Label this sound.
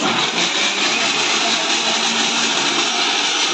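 mixer grinder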